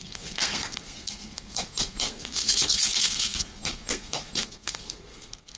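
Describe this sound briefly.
Small clear plastic packet being crinkled and torn open by hand.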